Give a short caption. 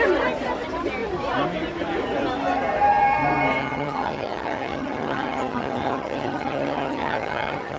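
Talking My Little Pony Princess Celestia toy speaking in Greek after its button is pressed, over the chatter of a crowded hall.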